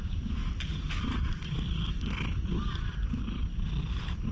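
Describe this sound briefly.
Tabby cat purring steadily, close up, while it is stroked on the head, over constant high-pitched chirping in the background.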